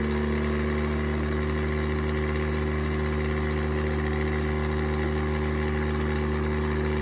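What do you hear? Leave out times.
Spinn coffee machine's centrifugal brewer motor running at a steady pitch while espresso brews.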